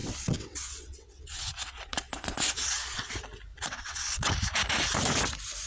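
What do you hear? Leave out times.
Paper pages of a comic book rustling and crackling as it is handled, in irregular bursts with a few sharp clicks.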